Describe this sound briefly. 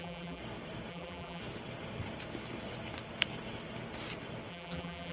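Scattered small clicks and rustles of handling.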